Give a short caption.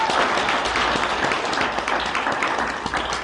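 A crowd applauding. The dense clapping thins out gradually into scattered separate claps.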